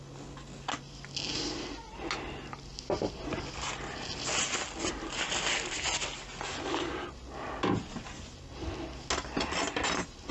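Metal model-railway rails and track being handled on a wooden workbench: scattered light clicks and taps as rails are set down, with a quick run of clicks about nine seconds in, and a paper tissue rustling around the middle.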